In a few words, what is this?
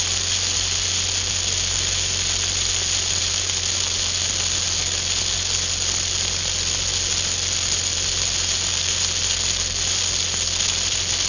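vehicle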